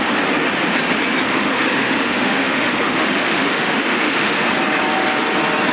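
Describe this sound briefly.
Freight train wagons rolling past on the rails, a steady, unbroken rumble and rattle of steel wheels on track.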